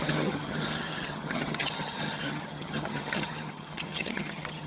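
Scattered, irregular sharp clicks and ticks from a baitcasting rod and reel being handled and reeled, over a low background hiss.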